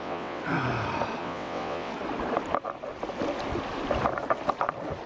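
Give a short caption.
Creek water rushing and splashing around a paddled kayak, with irregular knocks and splashes from the paddle and hull.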